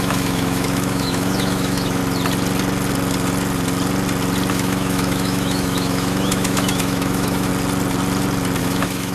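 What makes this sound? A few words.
small motor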